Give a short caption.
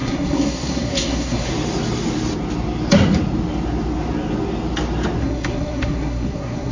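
A cooking utensil knocking and scraping against a frying pan as food is stirred.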